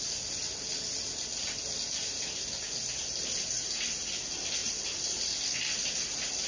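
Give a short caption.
Shower running: a steady hiss of water spray on a tiled floor, with a few brief splashes as feet in soaked socks step on the wet tiles.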